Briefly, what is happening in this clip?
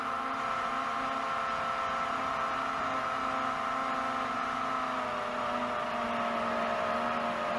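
FPV quadcopter drone's motors and propellers whining steadily, picked up by the drone's own camera.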